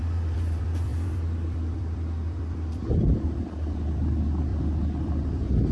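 Ford F450's 6.8-litre V10 gas engine idling steadily, heard from inside the cab as a low hum. There are two brief louder rumbling bumps, about three seconds in and again near the end.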